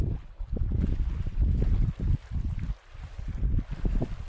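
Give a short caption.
Wind buffeting the microphone over open water.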